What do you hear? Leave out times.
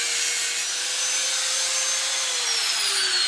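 Electric angle grinder with an abrasive disc grinding a wooden block. Its steady whine dips in pitch several times as the disc bites under load.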